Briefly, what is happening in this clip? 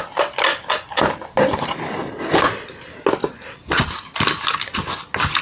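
Folded paper raffle slips rustling and crinkling as a hand stirs them around in a cardboard box, in a quick, irregular run of sharp paper crackles and clicks.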